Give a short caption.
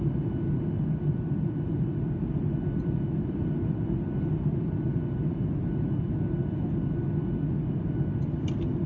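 Steady cabin noise of a Boeing 737 MAX 8 on its approach, heard from a window seat over the wing.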